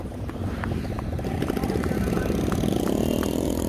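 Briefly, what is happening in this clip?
Motorcycle engine running at low road speed, its pitch slowly rising and falling.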